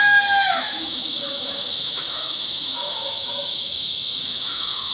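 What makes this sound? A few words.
rooster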